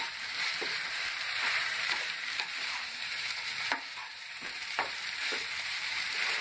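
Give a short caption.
Quartered idlis sizzling as they are stir-fried with vegetables and sauces in a hot pan, with a steady sizzle throughout. A wooden spatula scrapes and knocks against the pan again and again as they are tossed.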